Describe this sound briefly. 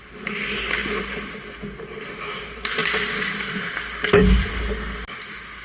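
Ice hockey skates scraping and carving on rink ice, swelling and fading as players skate in and out, with the clack of sticks and puck.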